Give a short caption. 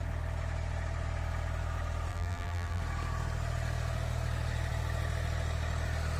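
Eicher 380 tractor's diesel engine running steadily, with abrupt changes in the sound several times.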